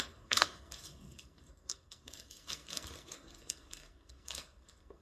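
A long inflated latex balloon being handled and tied at the neck: scattered squeaks and clicks of rubber rubbing under the fingers, two sharper ones close together near the start, then fainter ones.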